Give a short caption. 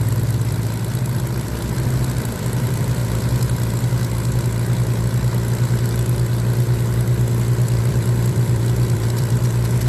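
Avro Lancaster's Packard-built Merlin V-12 piston engines idling on the ground, a steady low drone.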